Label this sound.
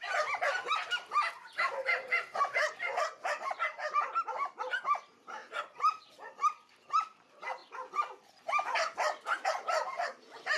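dogs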